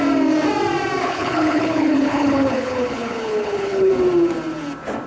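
Keio 8000 series Hitachi GTO-VVVF inverter giving off its siren-like magnetic whine: several tones glide steadily down in pitch as the train decelerates. The whine cuts off suddenly about five seconds in, leaving a fainter steady hum.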